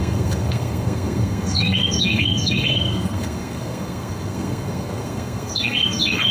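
A songbird singing outdoors: a quick phrase of three repeated chirping notes about one and a half seconds in, repeated near the end, over a steady low background hum of outdoor noise.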